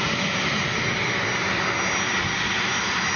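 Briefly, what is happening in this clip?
A-10 Thunderbolt II's twin TF34 turbofan engines running as the jet taxis: a steady rushing hiss with a thin high whine on top.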